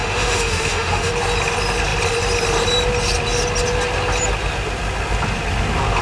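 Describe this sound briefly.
Heavy diesel earthmoving machinery at work: a steady low engine drone.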